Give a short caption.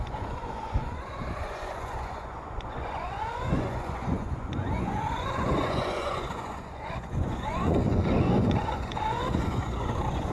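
Brushed electric motor of a 1/10-scale 4WD RC truck whining, its pitch rising and falling over and over as the throttle is worked, over a steady low rumble.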